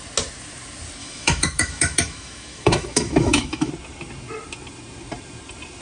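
Sharp clicks and clinks of a utensil knocking against a skillet of frying chicken, then a glass pan lid clinking as it is set on the pan, over a faint sizzle.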